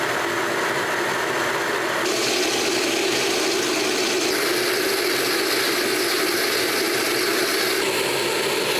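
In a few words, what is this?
vehicle engine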